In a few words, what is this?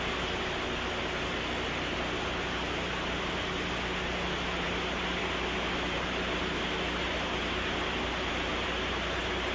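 radio static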